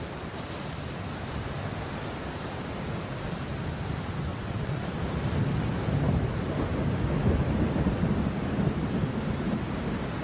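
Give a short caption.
Thunderstorm.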